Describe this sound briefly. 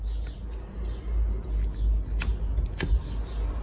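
Pocket lighter clicking as a tobacco pipe is lit.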